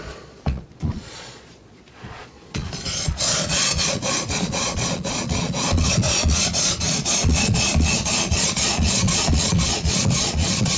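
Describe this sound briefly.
Edge Pro Apex 80-grit diamond matrix stone, kept wet, being stroked quickly back and forth along a chef's knife blade to thin it behind the edge.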